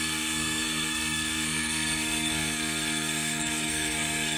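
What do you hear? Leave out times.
Laboratory vacuum pump running with a steady hum, pulling vacuum through a filter flask during vacuum filtration.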